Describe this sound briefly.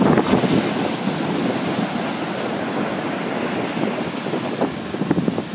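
Heavy ocean surf breaking and washing up a sand beach.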